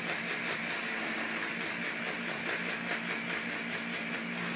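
Small blender running steadily, mincing onion finely, with a steady motor hum; it stops right at the end.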